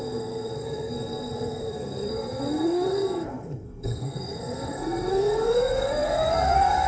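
Electric drive motor of a wire-mounted camera dolly whining. It holds a steady pitch, then rises and falls as the dolly speeds up and slows, and stops briefly about four seconds in. It then climbs again to a higher pitch, which starts to fall at the very end.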